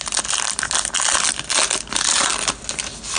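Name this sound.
card pack wrapper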